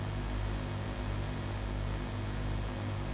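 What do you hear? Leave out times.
Steady electrical mains hum with hiss on the recording, with no speech.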